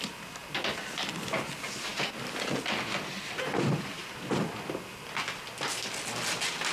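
Gift wrapping paper crinkling and tearing as presents are unwrapped, in quick irregular rustles, the loudest about three and a half seconds in.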